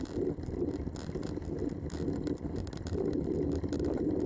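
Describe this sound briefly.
Wind buffeting a bicycle-mounted camera's microphone while riding a road bike, a loud, constantly fluttering rush mixed with road rumble.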